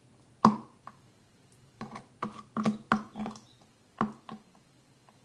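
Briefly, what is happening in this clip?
Thick soap-and-shampoo slime being stirred with a stick in a plastic tub: irregular wet clicks and smacks in clusters, with short pauses.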